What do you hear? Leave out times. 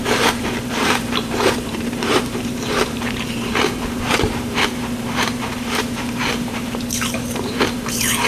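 Close-miked crunching and chewing of frozen frost chunks.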